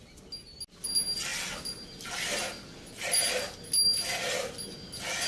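A mother cow licking her young calf, rough rasping tongue strokes about once a second.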